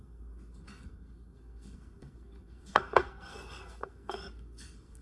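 A small dish set down on a table beside a bowl, two sharp clinks a little over two and a half seconds in, with lighter taps of tableware and wooden chopsticks around them.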